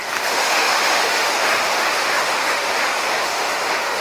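Audience applauding: many hands clapping together, starting abruptly and keeping up steadily.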